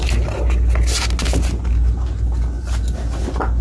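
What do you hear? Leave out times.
Crinkling and rustling of a packaged plastic sign being pulled off a display hook and handled, in several bursts, over a steady low hum.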